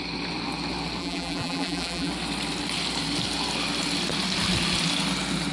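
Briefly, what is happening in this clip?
Beef steaks frying in olive oil in a frying pan.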